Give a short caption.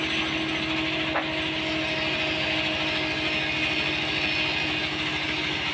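Wood thickness planer running steadily as red meranti boards are fed through its cutterhead, with two brief sharp knocks.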